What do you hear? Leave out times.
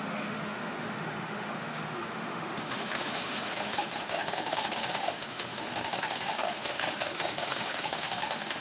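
Wire whisk beating egg in a stainless steel mixing bowl.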